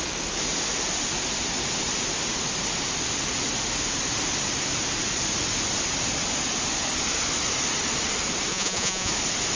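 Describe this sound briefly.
Waterfall and white-water mountain stream rushing, a loud, steady hiss.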